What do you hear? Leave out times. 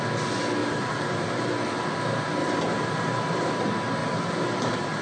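Prodeva monitor crusher running with a steady hum while a CRT computer monitor is broken up inside it. Scattered sharp cracks come through.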